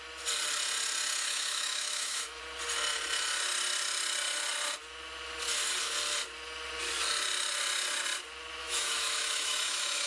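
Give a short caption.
MasterCraft 1/3 hp mini wood lathe running with a steady motor hum while a King Canada parting (cutoff) tool cuts into the spinning wood.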